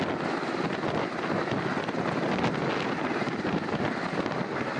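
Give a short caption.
US Coast Guard MH-60 Jayhawk helicopter hovering low overhead: a loud, steady rotor and turbine noise, with wind buffeting the microphone.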